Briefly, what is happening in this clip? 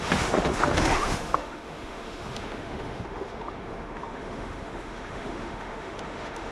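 A swollen river running fast, heard as a steady rush of water.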